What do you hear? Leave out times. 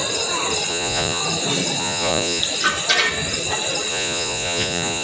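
Crickets or other night insects calling in a steady chorus of high-pitched trills, with faint distant voices underneath.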